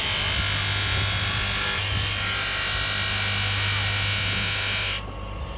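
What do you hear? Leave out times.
Electric motor driving a cloth buffing wheel, humming steadily, with the loud hiss of a metal door handle being polished against the spinning wheel.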